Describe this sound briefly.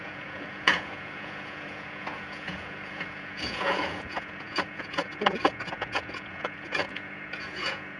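A long metal spoon scraping and stirring sugar into grated carrots in a metal pressure-cooker pot, with gritty rasping strokes against the pot. There are a couple of single scrapes early.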